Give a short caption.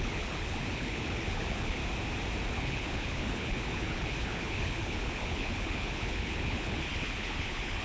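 Loud, steady rush of water pouring over a waterfall and check dam, an unbroken hiss with no pauses.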